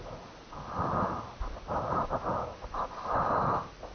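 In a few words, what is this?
breathing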